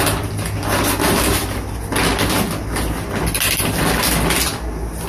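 Clear plastic bag of grain crinkling and rustling as it is cut open and handled, in several short bursts, the loudest about one and three and a half seconds in, over a steady low hum.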